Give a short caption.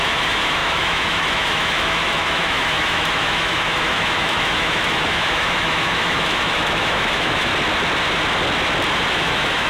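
Loud, steady static hiss from an FPV analog video link's audio channel, recorded at the ground receiver, with a few faint steady hum tones underneath.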